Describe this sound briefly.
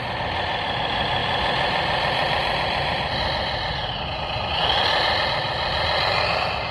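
Radio-controlled scale models running.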